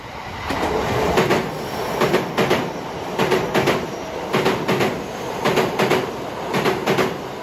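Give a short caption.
JR West 227 series six-car electric train crossing an open-deck steel girder bridge: rhythmic clickety-clack of the wheels over the rail joints.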